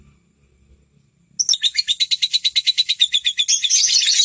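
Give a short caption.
Lovebirds chattering: shrill, rapid chirping in bouts.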